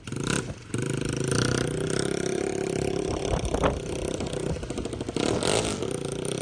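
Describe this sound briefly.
Small motorcycle engine revving up and down again and again, its pitch rising and falling, with a few short drops in level.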